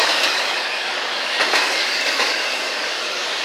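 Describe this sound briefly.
Freight train of autorack cars rolling past: a steady noise of steel wheels on rail, broken by frequent clicks and knocks as the wheels cross rail joints.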